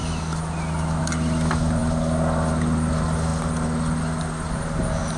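A steady low mechanical hum, with a few faint ticks about a second and a half to one and a half seconds in.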